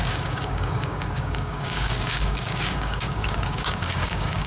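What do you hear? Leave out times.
Stiff white paper pieces rustling and ticking as they are handled and slotted together by hand: a scattering of short, light clicks and crinkles.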